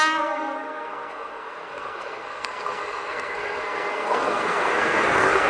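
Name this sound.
train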